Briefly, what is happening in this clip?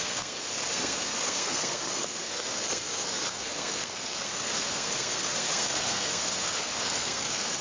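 Heavy hail pelting the ground, vegetation and a road: a loud, dense hiss of countless small impacts.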